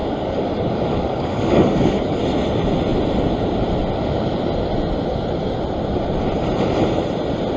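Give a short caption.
Ocean surf washing against a rock ledge, mixed with wind on the microphone: a steady rushing noise.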